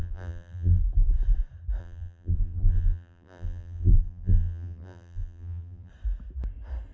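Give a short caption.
A woman breathing hard and gasping inside a spacesuit helmet.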